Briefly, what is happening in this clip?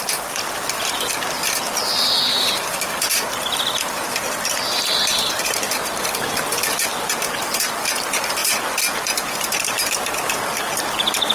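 A litter of Hovawart puppies eating from stainless-steel bowls in a wire rack.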